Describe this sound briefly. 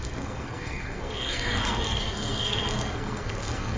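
Fingers mixing cooked rice with liquid kadhi on a steel plate, making soft, wet sounds.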